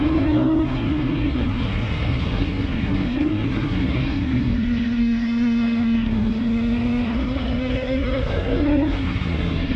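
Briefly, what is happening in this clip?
Motorcycle engine heard from the bike while riding. Its pitch rises and falls with the throttle.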